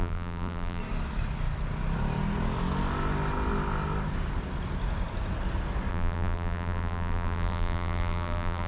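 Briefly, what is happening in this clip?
Road traffic at a city street junction.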